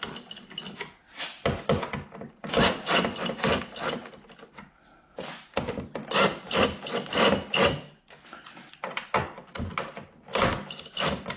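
Irregular knocks, clicks and rubbing of a plastic aero winglet being held and screwed to a car's front bumper, with short runs of a cordless drill driving the screws at low speed.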